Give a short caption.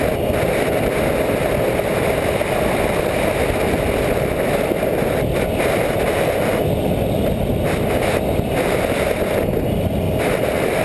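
Steady, loud rush of wind over the onboard camera of a Skywalker 1900 RC plane in flight, mixed with the hum of its electric motor and propeller.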